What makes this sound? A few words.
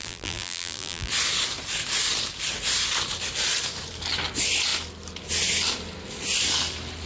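broom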